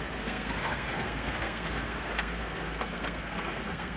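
Toyota Land Cruiser LJ73 driving over a rough dirt track, heard inside the cab: a steady rumble of engine and tyres on the dirt, with scattered short clicks and knocks.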